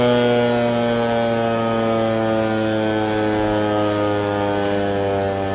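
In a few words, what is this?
warning siren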